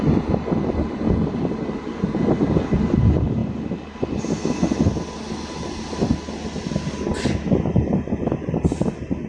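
Indian Railways electric locomotive and its coaches rolling past close by, wheels clattering irregularly over the rail joints, with a faint steady high tone. A hiss joins about four and a half seconds in, and two short, sharp hisses come near the end.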